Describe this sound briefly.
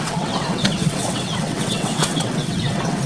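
Outdoor ambience of bird calls, short chirps and clucks repeating over a steady high hiss.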